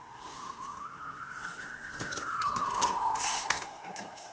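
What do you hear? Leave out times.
Knife and hands cutting and tearing a crusty baked pide on a plate, in a string of sharp clicks, knocks and crust crackles.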